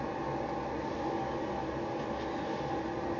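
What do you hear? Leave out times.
Steady hum of room machinery, made of several constant tones at an even level.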